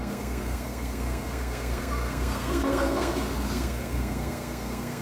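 Early-1990s Kohler Wellworth Waterguard toilet flushing: water swirling down the bowl, with a louder rush about three seconds in as the bowl empties, then water running steadily as it refills.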